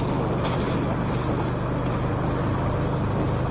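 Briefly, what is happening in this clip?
Snowmobile engine running steadily at travel speed, a loud unbroken drone heard from the cargo sled it is towing.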